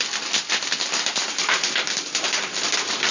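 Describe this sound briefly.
Live training fire burning overhead, crackling and popping rapidly and without let-up.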